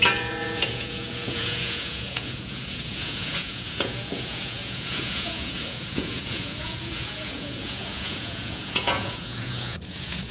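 Sliced onions sizzling in oil in a hot pan while a metal spatula stirs and scrapes them, with scattered clanks of the spatula on the pan. A ringing metallic clank sounds at the very start. The onions are being sautéed until wilted.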